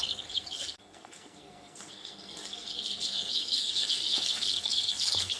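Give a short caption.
A brood of chicks peeping in rapid, high-pitched chirps, many overlapping.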